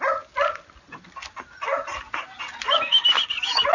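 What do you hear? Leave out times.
Dogs barking and whining at intervals.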